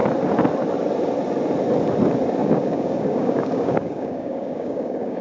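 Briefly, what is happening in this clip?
Steady rushing of wind and rolling road noise while riding down a street at about 40 miles an hour, with a few light knocks.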